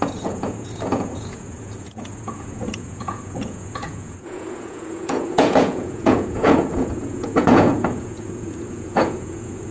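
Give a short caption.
Small steel parts of a Tokarev TT-30 pistol clicking and knocking against each other and the bench as they are handled and fitted.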